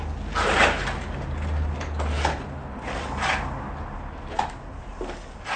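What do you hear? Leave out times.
Steel mason's trowel scraping and clinking against a mortar board and the wall as mortar is picked up and spread, in scattered scrapes and knocks.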